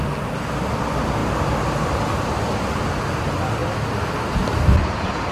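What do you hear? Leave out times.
Steady traffic and roadway noise on a wet street.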